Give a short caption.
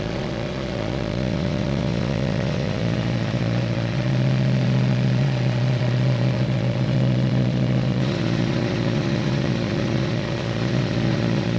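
Turbocharged 1.6-litre four-cylinder engine of a B13 Nissan Sentra idling on its first start-up after a transmission swap.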